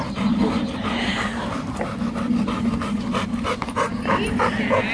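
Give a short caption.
A dog panting steadily in quick, short breaths, the yellow Labrador with its tongue out.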